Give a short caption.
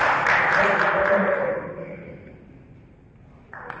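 Audience applauding in two rounds.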